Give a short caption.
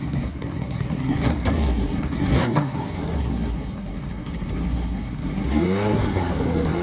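1977 Kawasaki KZ1000's air-cooled inline-four engine running at idle.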